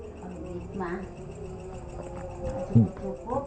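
Crickets chirping steadily, a continuous high pulsing trill, under a low sustained tone.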